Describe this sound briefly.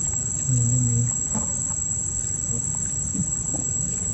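Insects droning in one steady, unbroken high-pitched note, over a low steady rumble.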